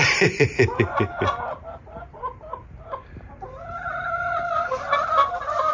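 Chickens clucking: a quick run of loud, sharp clucks in the first second and a half, then softer scattered sounds, and a longer drawn-out call with a steady pitch near the end.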